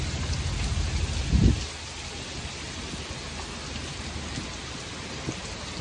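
Steady hiss of rain falling, with faint scattered ticks. A low hum and a thump are heard about one and a half seconds in, before the hiss is left on its own.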